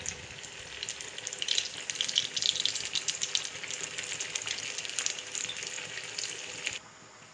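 Sabudana vadas deep-frying in hot oil in a kadhai: a steady, dense crackling sizzle that cuts off abruptly about six and a half seconds in, leaving only a faint hiss.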